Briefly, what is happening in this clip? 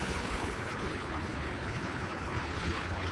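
Steady city street noise: road traffic running in the background, with a low rumble throughout.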